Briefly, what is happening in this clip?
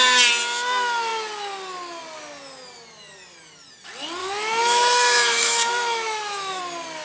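Handheld electric wood planer working a wooden window frame.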